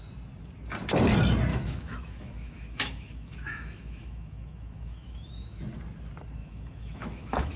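A socket and bar on a seized lug nut of a 1980 Ford F100's wheel being forced with body weight: one loud metallic clang about a second in that rings briefly, then a few smaller knocks of the tool against the wheel. The nut is stuck fast and does not break loose.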